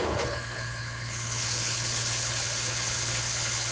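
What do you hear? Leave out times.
A steady electrical hum from a running machine.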